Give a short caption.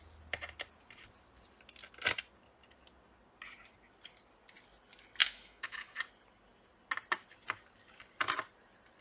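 Irregular small sharp clicks and taps of a screwdriver working the screws out of a laptop's bottom cover, one screw after another.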